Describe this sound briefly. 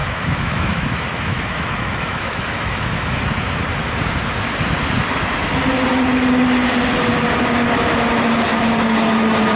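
Newag Griffin EU160 electric locomotive approaching with an intercity train: a low rumble that grows louder.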